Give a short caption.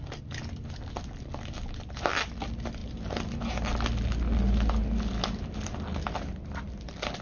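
Plastic mailer and tape-wrapped plastic packaging crinkling and crackling unevenly as it is handled and cut open.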